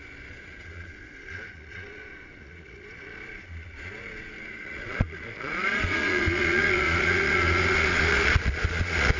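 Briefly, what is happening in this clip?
Snowmobile engine running and blipping.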